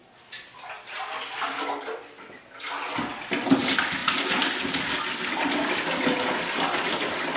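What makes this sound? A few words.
pouring liquid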